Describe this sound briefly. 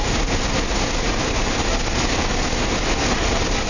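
Ashok Leyland bus's 160 HP turbocharged engine running steadily under way, heard inside the driver's cab together with road and cabin noise as a loud, even drone.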